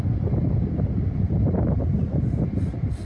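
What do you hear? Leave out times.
Wind buffeting the microphone in an uneven low rumble, over the fading rumble of a Metra commuter train pulling away.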